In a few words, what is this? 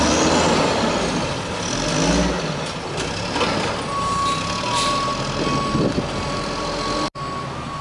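garbage truck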